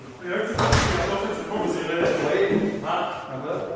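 A person's voice, not in clear words, with a single thump just under a second in.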